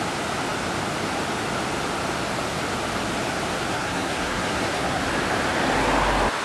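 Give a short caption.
River water rushing steadily over a low plank-faced weir.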